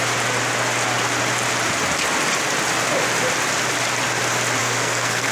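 Heavy rain pouring steadily onto a flooded street, an even hiss with no letup, with a steady low hum underneath.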